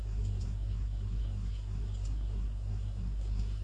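Scattered computer mouse clicks, about nine short faint clicks, over a loud steady low hum with several overtones.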